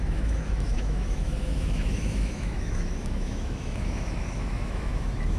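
Car traffic passing on a city street, heard as a steady low rumble, with a faint high chirp repeating two or three times a second.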